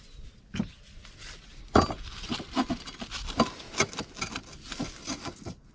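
Scattered light clinks and knocks of a metal solar tile hook being handled and set against concrete roof tiles, the loudest about one and a half seconds in.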